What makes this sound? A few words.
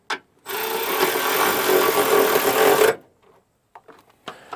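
power drill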